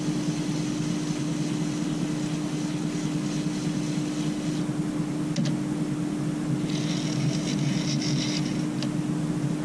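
Steady low hum with one sharp click about halfway through and a short burst of rapid, fine clicking later on, as fishing tackle is handled at the side of a boat.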